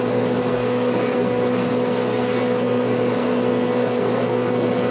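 Refrigeration unit running: a steady mechanical hum with a low drone and a higher steady tone that do not change.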